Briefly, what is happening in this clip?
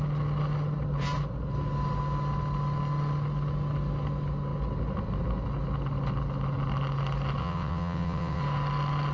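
Honda Civic race car's four-cylinder engine at high revs, heard from inside the stripped cockpit over wind and road noise.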